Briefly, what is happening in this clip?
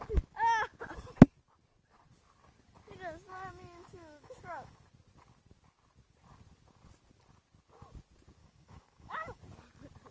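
Kids' voices laughing in a few short spells.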